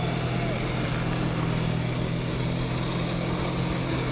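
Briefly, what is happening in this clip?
Jet ski engine running steadily as it pumps water up the hose to a flyboard, a constant drone under the rushing hiss of the water jets.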